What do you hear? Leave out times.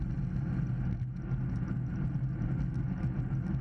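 Wind rushing over a bike-mounted camera and tyre noise on asphalt during a fast road-bicycle descent, with a steady low hum underneath.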